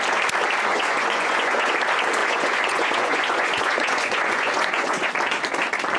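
Audience applauding: many people clapping together, starting suddenly and holding steady, then beginning to thin out into separate claps at the very end.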